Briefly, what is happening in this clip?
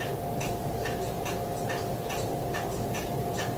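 An antique E. Ingraham eight-day mechanical wall clock ticking steadily and faintly, its pendulum escapement giving a regular tick-tock.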